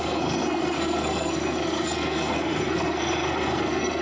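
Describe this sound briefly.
Truck-mounted borewell drilling rig running steadily at the bore.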